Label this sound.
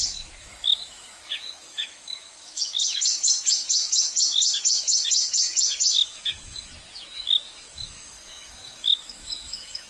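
bird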